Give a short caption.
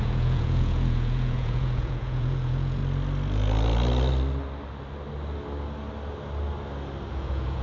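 Supercar engines revving in the street.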